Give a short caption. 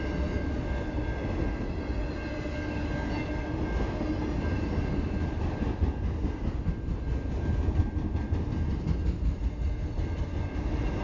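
Freight train of autorack cars rolling past: a steady rumble of steel wheels on rail, with steady high ringing tones held over it.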